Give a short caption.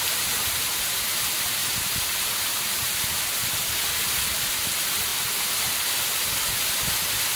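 Waterfall pouring down a sheer andesite rock face into a pool, a steady rushing hiss, heard close behind the falling water with drops of spray falling into the pool all around.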